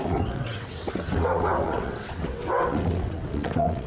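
A dog barking a few times.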